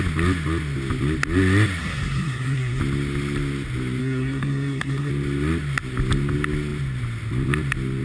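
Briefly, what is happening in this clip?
Arctic Cat Z1 Turbo snowmobile's turbocharged four-stroke twin running under way.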